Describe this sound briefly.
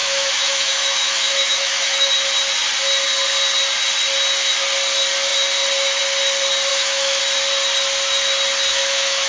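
PowAir Super Sprayer, an electric mist sprayer, running steadily: its motor gives a constant whine over a rushing hiss as it blows product out through its hose.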